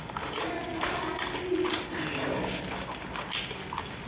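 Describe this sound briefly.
Close-up eating by hand: sharp, irregular crunches and clicks of crunchy puffed rice and fried snack mix being chewed, along with fingers picking food from a steel plate.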